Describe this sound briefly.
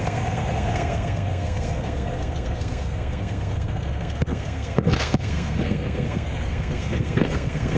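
Scania OmniLink CL94UB city bus under way, heard from inside the passenger cabin.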